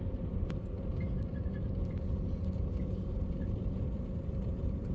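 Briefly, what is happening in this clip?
Car driving slowly on a wet town street, heard from inside the cabin: a steady low rumble of engine and tyre noise.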